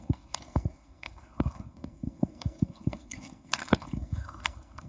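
Freshwater mussel shells clicking and scraping against each other as they are handled in shallow muddy water. The clicks come in a quick, irregular run, mixed with small splashes.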